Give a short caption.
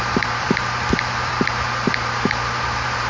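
Electric air pump humming steadily.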